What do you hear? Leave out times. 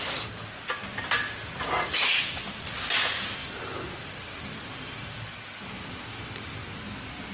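A powerlifter's sharp, forceful breaths while bracing under a loaded barbell for a squat.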